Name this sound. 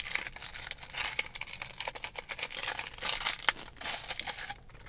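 plastic wrapper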